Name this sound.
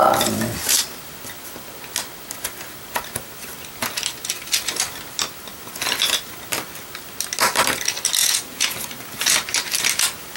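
pencils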